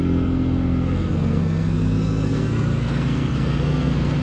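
Off-road vehicle's engine running steadily under way, its pitch drifting only slightly.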